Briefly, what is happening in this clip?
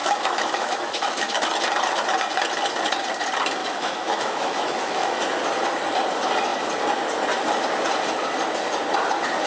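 Large fully automatic bottle unscrambler running: a steady mechanical clatter with a dense stream of small clicks as bottles are carried up the elevator belt, tumble onto the sorting disc and are fed out along the conveyor.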